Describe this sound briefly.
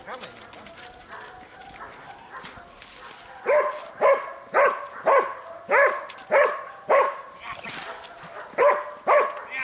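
Belgian Malinois on a leash barking at a training helper.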